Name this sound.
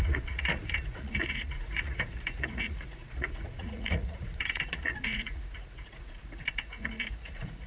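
sailboat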